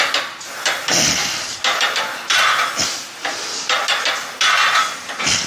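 Smith machine barbell clanking on its guide rails during incline bench press reps: sharp metal clanks and rattles roughly once a second.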